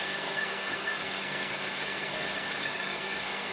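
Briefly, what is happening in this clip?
Powerful blender running continuously, grinding sunflower seeds with lemon, salt and pepper into a creamy paste.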